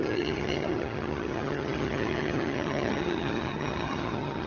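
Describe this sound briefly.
City street traffic with C2-class low-floor trams running past.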